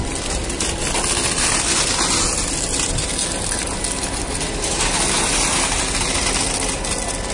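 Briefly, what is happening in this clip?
Concrete pump running steadily, a constant low hum with many small knocks, as wet concrete is discharged from the boom placer's end hose onto a rebar slab.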